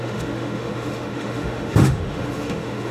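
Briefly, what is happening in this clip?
Open-end wrench clinking on a small brass sensor and the intake manifold it is threaded into.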